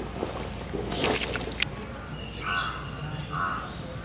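Hand sloshing and washing raw rice in water in a large metal pot, with a splash a little over a second in. A bird calls twice near the end.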